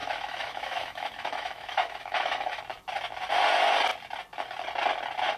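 Spirit box sweeping through radio frequencies: choppy bursts of static, with a louder rush of hiss about three and a half seconds in.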